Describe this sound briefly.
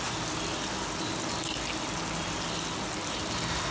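Potato, onion and tomato mixture sizzling gently in a frying pan on a low flame, with a series of sharp taps and clicks as eggs are cracked and dropped into it.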